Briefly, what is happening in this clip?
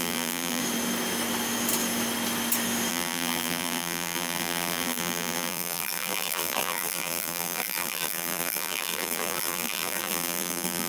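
Metal clinks and taps from handling a vintage Sears (Coleman-built) pressure lantern, including fitting its metal ventilator cap on top.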